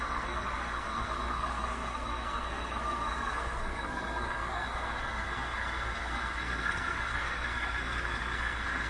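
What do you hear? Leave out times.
Model railroad diesel locomotives pulling a coal train slowly along the track, making a steady mechanical hum with higher drifting whines.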